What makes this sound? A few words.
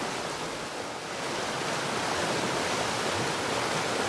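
river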